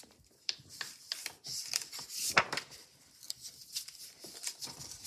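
Sheet of paper being folded by hand and pressed flat into creases: irregular dry rustling and scraping, with a sharper crackle about two seconds in.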